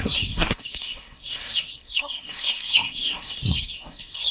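A brood of chicks peeping: many short, high chirps, each falling in pitch, in a rapid continuous chatter. Low muffled thumps near the start and again about three and a half seconds in.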